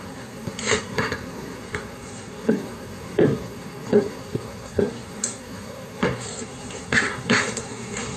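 Kitchen knife tapping on a plastic cutting board as it slices through a peeled hard-boiled egg: about a dozen light taps at uneven intervals, roughly one every half second to second.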